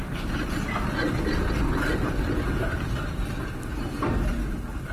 Van Buren Trail, South Haven, Michigan, USA - Van Buren Trail Fence
Contact mic recording from fence along Van Buren Trail
23 July, ~15:00